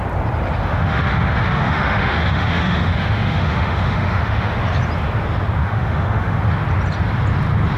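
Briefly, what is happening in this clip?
Distant aircraft engine noise: a steady low rumble with a rushing noise on top that slowly swells and fades.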